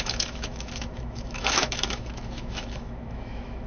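Trading cards being handled and flipped through by hand: short papery swishes and snaps, two louder ones at the start and a little under two seconds in, with lighter ticks between, then quieter.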